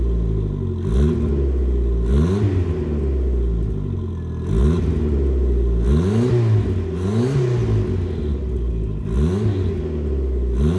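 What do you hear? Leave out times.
Ford Fiesta RS Turbo's 1.6-litre turbocharged four-cylinder, heard at the exhaust tailpipe, running and being blipped repeatedly.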